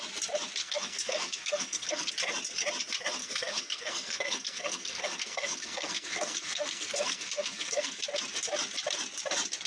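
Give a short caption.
Super Nafees 22 horizontal diesel engine running steadily, with a regular beat of exhaust pulses.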